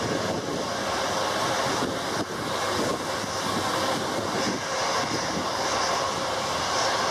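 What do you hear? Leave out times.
Airbus A320's IAE V2500 jet engines running at low taxi power as the airliner turns onto the runway, a steady whine over a broad rushing noise of heavy rain.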